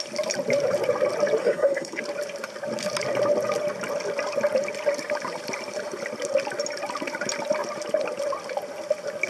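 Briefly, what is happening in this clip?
Scuba regulator breathing heard underwater: a short hiss of inhalation through the regulator.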